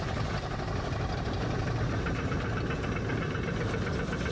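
Caterpillar D11 bulldozer's diesel engine running steadily, with a rapid, even knocking.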